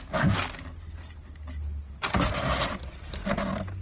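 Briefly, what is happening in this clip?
A cat scrabbling and pouncing inside a cardboard box: short bursts of scratching and scraping on cardboard with paper rustling and bumps.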